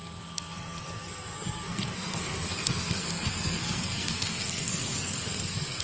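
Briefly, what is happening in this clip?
Kato N scale model train, a P42 Genesis locomotive pulling Amfleet cars, running on track: a steady rushing of small metal wheels on the rails over a low motor hum.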